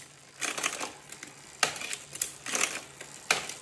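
Road bike drivetrain turned by hand on a work stand: the chain runs over the chainrings with repeated bursts of metallic clatter as the front derailleur is tested, shifting the chain between chainrings.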